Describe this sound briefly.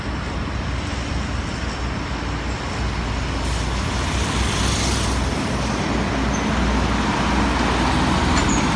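Road traffic going by: a continuous low rumble of truck and car engines and tyres.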